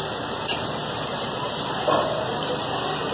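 A metal spoon ticks once lightly against a metal cooking pot about half a second in, with a soft scrape of cooked rice being moved about one and a half seconds in, over a low steady background hum.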